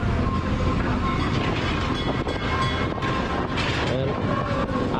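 A motorcycle riding over a rough, muddy road, heard from the handlebar: its engine running under a steady low rumble of road and wind noise. A man's voice comes in near the end.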